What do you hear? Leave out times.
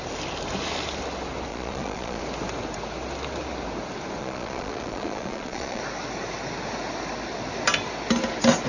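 Steady rushing of running water, like a stream.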